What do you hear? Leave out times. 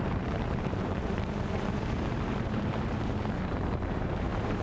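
DJI Phantom 2 quadcopter's four rotors running steadily, a droning hum with wind noise from the propeller wash on the on-board microphone.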